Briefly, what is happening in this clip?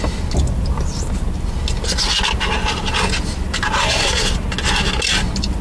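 White plastic spoon scraping and clicking against the inside of a small ice-cream tub in a run of short, faint scrapes, as the last of the Oreo soft-serve is scooped out.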